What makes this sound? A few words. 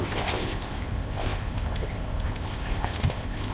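river water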